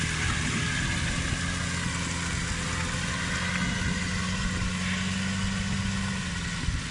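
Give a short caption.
Nissan Patrol 4x4 engine running at low revs as it crawls up a rocky, muddy track. The note holds steady, rises slightly.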